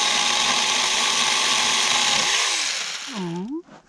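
Saker 20-volt battery mini chainsaw running at full speed, its chain cutting through a green juniper branch, then winding down about three seconds in.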